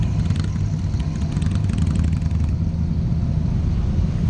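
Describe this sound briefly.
Car engine running at a steady low rumble under the bonnet-mounted microphone, idling in slow traffic.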